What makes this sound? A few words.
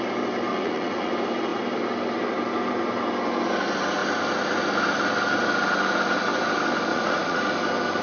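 bandsaw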